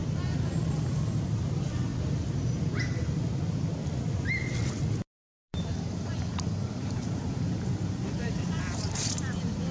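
A loud, steady low rumble with a few short, high rising squeaks from the macaques. The sound cuts out completely for about half a second near the middle.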